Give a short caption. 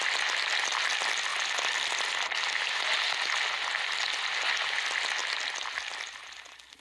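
Bacon frying in a pan.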